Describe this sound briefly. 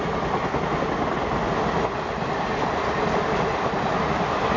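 Passenger coaches of an express train rushing past at about 110 km/h, wheels running over the track in a loud, dense rush.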